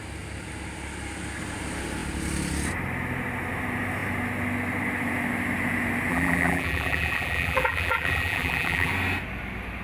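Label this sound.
truck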